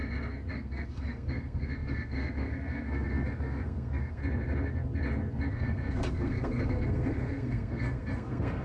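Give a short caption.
Gondola cabin riding along the haul rope, heard from inside.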